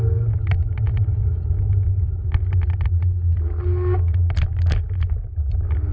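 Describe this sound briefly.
Electric scooter riding on asphalt: a steady low rumble of wind and tyres, with rattling knocks from the scooter.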